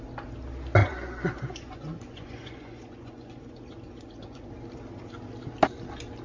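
Sparse light clicks and taps of a metal fork against a plastic salad tray as a capuchin monkey picks at lettuce, with a sharper click about half a second in and another near the end. A faint steady hum runs underneath.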